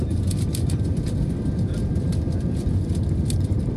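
Airbus A320 cabin noise during the takeoff roll: a loud, steady engine and rolling rumble, with frequent short knocks and rattles from the runway.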